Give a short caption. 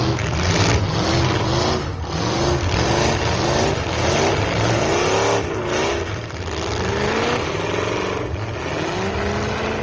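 Several full-size pickup trucks' engines revving hard in a demolition derby, overlapping and rising and falling in pitch over and over above a steady low rumble.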